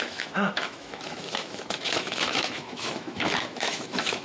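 A sheet of paper being torn by hand in a series of short rips and crinkles. A brief baby vocal sound comes about half a second in.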